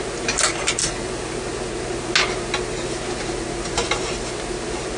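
Small sharp clicks and taps of parts being handled on a metal tube-radio chassis: a few light clicks about half a second to a second in, one sharper click a little past two seconds, and a faint one near four seconds, over a steady low hum.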